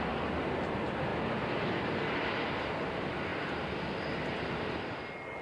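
Airbus A321neo airliner's jet engines running as it rolls out along the runway after touchdown, a steady dense rush of engine and air noise that swells slightly around the middle. Near the end the sound drops and gives way to the steady high whine of a Dassault Falcon 7X business jet on approach.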